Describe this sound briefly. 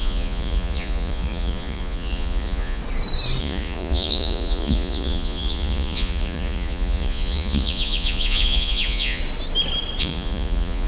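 Several songbirds singing at once: a continuous chorus of overlapping high chirps and trills, over a faint low background hum.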